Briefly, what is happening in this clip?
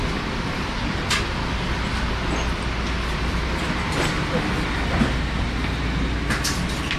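Interior of a light-rail car: a steady low rumble from the train's equipment, with scattered clicks and footsteps as passengers board and walk down the aisle.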